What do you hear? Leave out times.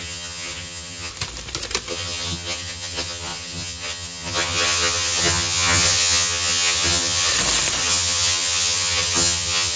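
Ground beef and Rice-A-Roni frying and being stirred in a hot pot.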